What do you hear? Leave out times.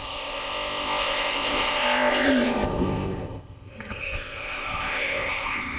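Racing snowmobile engines at full throttle.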